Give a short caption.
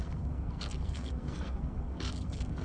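A rubber primer bulb working as a hand bilge pump, squeezed again and again: irregular short rubbery sounds as bilge water is pushed up the clear hose, over a steady low hum.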